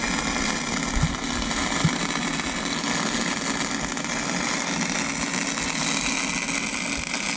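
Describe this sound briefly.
Electric arc welding on the lawnmower's steel deck, a steady crackling hiss as a patch plate is welded over the torn wheel mount.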